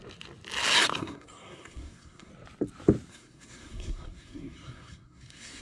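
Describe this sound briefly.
Gear being handled on an inflatable paddleboard: a dry bag's fabric and straps rustling and scraping as it is tied down to the deck bungees, with scattered knocks on the board.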